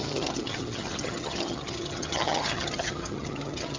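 Water steadily pouring and trickling out of a plastic fish bag into a plastic bucket of water.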